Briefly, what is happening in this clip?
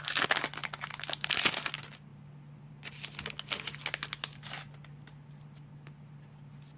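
Foil wrapper of a 2022 Donruss baseball card pack being torn open and crinkled.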